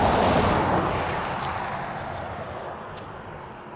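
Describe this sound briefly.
A car passing at speed on the road.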